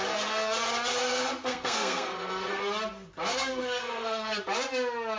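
A man imitating a racing car engine with his voice through a drink can held to his mouth. He holds a steady engine-like note that dips briefly and picks up again about every second and a half, like gear changes while accelerating in a drag race.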